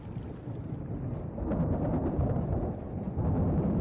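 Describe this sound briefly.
Rain falling during a storm.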